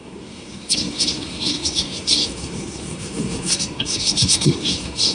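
Felt-tip marker scratching on paper in many short, quick strokes, drawing blades of grass. Faint.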